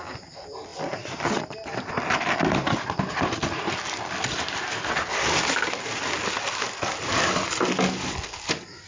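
Cardboard packaging being handled, with a few sharp knocks, the loudest about two and a half seconds in, then the clear plastic wrap around a ring light crinkling.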